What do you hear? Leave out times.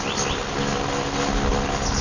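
A steady low buzzing hum.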